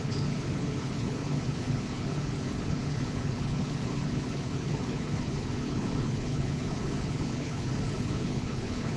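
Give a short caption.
Double-deck electric trains at a station platform.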